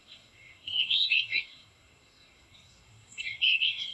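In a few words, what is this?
songbird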